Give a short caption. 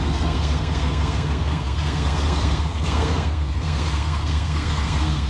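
Small-block Chevy V8 in a 1970 Camaro race car running loud and steady with a deep low note.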